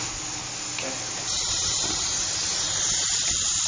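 Steady hiss of a compressed-air vacuum brake bleeder running while motorcycle brakes are bled. It gets louder about one and a half seconds in.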